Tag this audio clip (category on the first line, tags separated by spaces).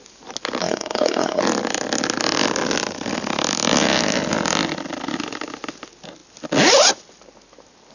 Sound effects > Objects / House appliances
bag clasp closure crack fastening fly suitcase whack zip zipper